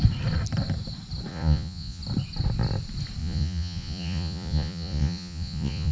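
Insects chirping in a steady, evenly repeating high pulse, under a louder irregular low rumble.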